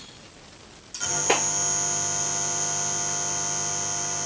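Resistance soldering unit's transformer humming at 50 Hz mains as it is switched on about a second in, feeding current through the probe to heat a brass overlay and melt the solder paste. There is a short click just after it starts.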